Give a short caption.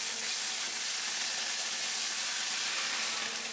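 Kitchen tap running into a stainless-steel sink and onto a pot.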